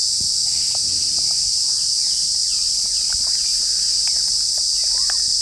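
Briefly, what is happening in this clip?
A steady, high-pitched chorus of insects drones without a break. Short, scattered chirping calls come over it now and then.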